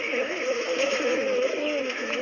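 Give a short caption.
A flock of domestic fancy pigeons cooing continuously, many wavering coos overlapping one another.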